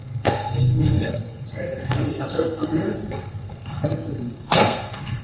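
Badminton rackets hitting a shuttlecock in a rally, sharp cracks every second or so, the loudest about four and a half seconds in. Between hits, short high squeaks of shoes on the court floor.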